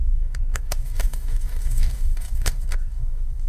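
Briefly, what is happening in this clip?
Scattered light clicks and taps of gloved hands and a small screwdriver handling laptop parts, over a steady low rumble.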